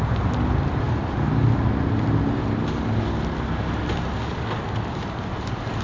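Car driving on the road: a steady low rumble of engine and road noise.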